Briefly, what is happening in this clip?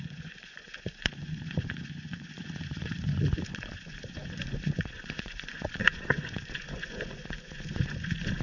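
Underwater sound through a diving camera: water rushing and gurgling with a low rumble and scattered small clicks and crackles.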